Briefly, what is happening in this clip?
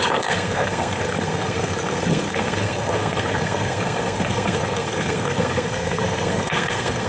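Chicken and potatoes boiling in a spiced broth in a stainless steel pot, a steady bubbling hiss.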